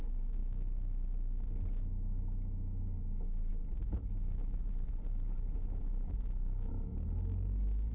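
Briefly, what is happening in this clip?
Spec Miata's four-cylinder engine running hard on track, heard on board the car.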